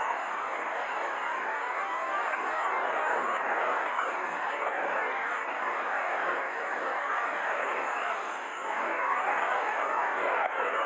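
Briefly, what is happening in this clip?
Sea surf surging and washing against a rock ledge: a steady rushing noise that swells and eases with the waves.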